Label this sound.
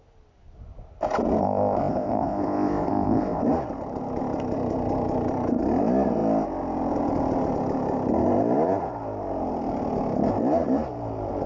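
dirt bike engine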